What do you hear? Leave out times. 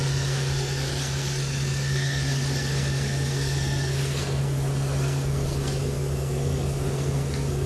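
Steady hum of an automated layer-picking robot and powered conveyor line running, with a strong constant low drone.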